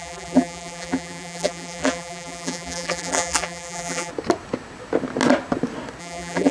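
Fingers handling a GoPro retail box: irregular clicks, taps and crinkles from its clear plastic case and cardboard sleeve. The loudest cluster comes about five seconds in.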